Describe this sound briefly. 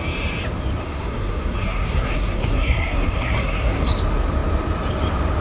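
Birds give several short chirps and whistling calls over a low, steady rumble from an approaching diesel-hauled freight train, which grows slowly louder as the locomotive nears.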